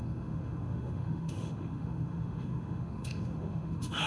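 A steady low electrical hum with room tone, broken by two faint, brief soft sounds: one about one and a half seconds in and one a little after three seconds.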